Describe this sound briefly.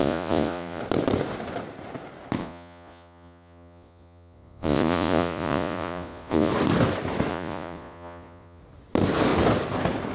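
A Nordlicht Feuerwerk 'Die Hand Gottes' 239-shot 1.3G compound fireworks cake firing: quick volleys of sharp shots and bursts, each volley fading into a dense patter of small pops.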